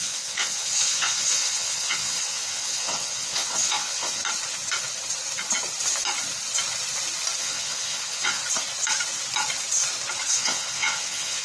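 Hot cooking oil sizzling steadily in a pan as chopped tomatoes are tipped in on top of fried green chillies and spices, with frequent sharp clicks and ticks throughout.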